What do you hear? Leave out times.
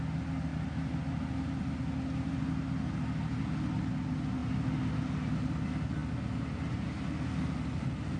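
Diesel engine of heavy road-building machinery running steadily, a constant low engine note with mechanical noise over it.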